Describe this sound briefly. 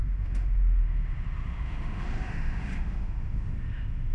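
Car driving along a paved highway, heard from inside the cabin: a steady low rumble of engine and tyre road noise, with a few brief swells of hiss.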